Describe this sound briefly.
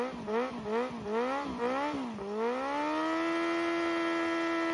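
Kawasaki ZX-9R's inline-four engine revving hard through a burnout with the rear tyre spinning.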